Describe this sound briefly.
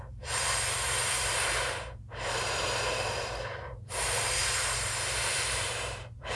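A woman doing circular breathing through the mouth for breathwork.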